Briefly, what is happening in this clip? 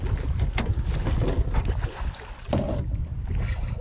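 Wind buffeting the microphone, over scattered splashes and knocks as a hooked redfish thrashes at the surface beside a canoe.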